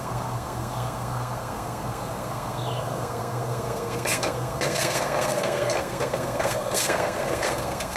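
Scattered plastic clicks and rattles from a kitten pawing at a plastic ball-track cat toy, coming in about halfway through. Underneath runs a steady low hum, with a short high falling chirp repeating about every two seconds.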